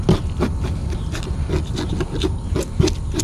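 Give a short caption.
Hunting knife scraping the scales off a bluegill.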